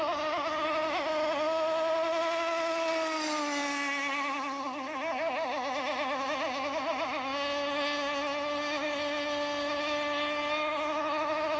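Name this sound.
RC boat engine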